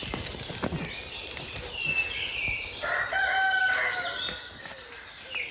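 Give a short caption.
Birds singing.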